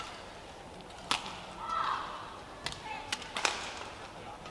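Badminton rally: sharp cracks of rackets striking the shuttlecock, a hit every second or so, over the steady murmur of an indoor arena.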